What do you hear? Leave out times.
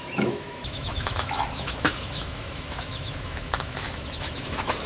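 Water running from the spigot of a plastic water jug into an enamel camp pot.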